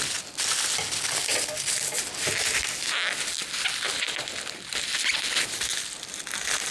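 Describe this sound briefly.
Plastic bubble wrap being handled and pulled off a box by hand: irregular crinkling and rustling.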